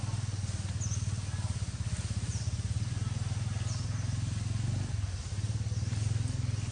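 A small engine running steadily with a low, pulsing rumble, easing briefly about five seconds in, with a few faint, short high chirps over it.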